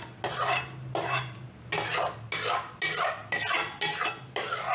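Steel spatula scraping hot ghee-roasted wheat flour out of a steel pan into a steel bowl, in short repeated strokes about twice a second.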